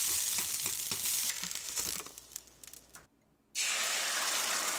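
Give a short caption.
Several long spells of a steady rushing hiss, each starting and stopping abruptly. The last is a kitchen tap running over arugula in a stainless mesh strainer. A few sharp knocks fall in the quieter gaps between.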